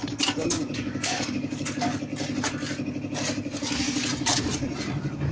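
Digging tools, a hoe and an iron crowbar, striking soil and stones in quick, irregular chops, a few per second. Under them an engine runs with a steady hum.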